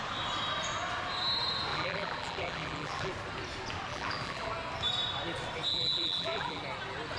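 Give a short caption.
Many voices talking at once in a large gym hall, with basketballs bouncing and a few short high squeaks.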